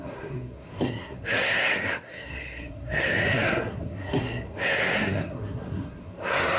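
A woman breathing hard from exertion during sit-up-and-punch repetitions: four short breaths out, about one every second and a half.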